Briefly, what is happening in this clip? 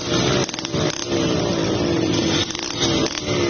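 Trail motorcycle engine running under load, its pitch climbing and dropping several times, with short clattering knocks throughout.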